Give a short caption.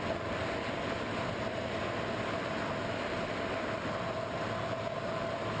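Electric motors and propellers of an FPV multicopter heard from its onboard camera in flight: a steady, loud whine with a constant rushing noise beneath it.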